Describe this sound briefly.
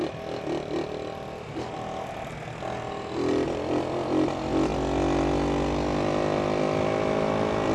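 Small motorcycle engine running while riding in traffic, its pitch climbing several times as it accelerates and falling as it eases off, over steady wind and road noise.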